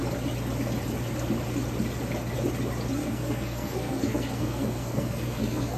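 Water in a large overflow aquarium running and bubbling steadily, with a steady low hum underneath.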